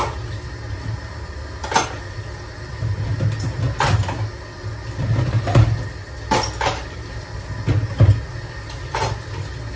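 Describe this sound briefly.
Dishes and plastic cups clattering as they are handled at a dish drying rack.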